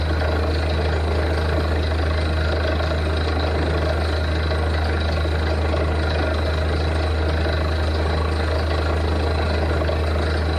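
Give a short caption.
Truck-mounted borewell drilling rig running steadily at work, its engine and machinery making a loud, unbroken mechanical din with a deep steady hum.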